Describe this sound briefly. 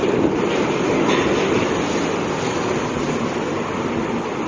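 Steady road traffic noise.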